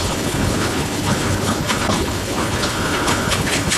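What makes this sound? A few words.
ink dauber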